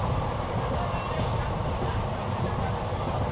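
Passenger train heard from on board while running at speed: a steady rumble of coach wheels on the rails, with scattered small clicks.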